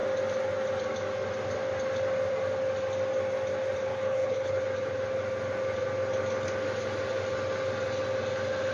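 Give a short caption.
Strong Simplex Millennium 35 mm film projector running: a steady mechanical whir with a constant hum through it.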